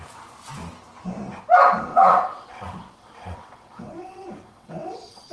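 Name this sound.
dog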